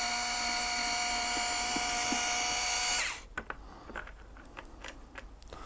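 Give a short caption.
Small electric screwdriver running to undo a large bolt under a motorcycle's rear cowl.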